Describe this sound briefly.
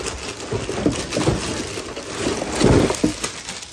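Clear plastic packaging bags crinkling and rustling as the wrapped radiator and pump block are lifted out of a moulded pulp tray.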